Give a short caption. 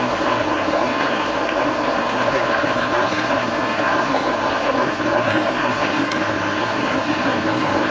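Machinery running steadily: an even hum with several fixed whining tones that hold unchanged throughout.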